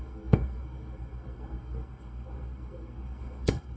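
Two 15 g Winmau Dennis Priestley steel-tip darts striking a bristle dartboard, each landing as a single sharp thud: one about half a second in, and a louder second one near the end.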